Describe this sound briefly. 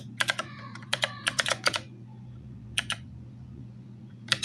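Fast typing on an Armaggeddon SMK-2C mechanical keyboard with clicky blue switches: quick runs of key clicks in bursts, with short pauses between them, over a steady low hum.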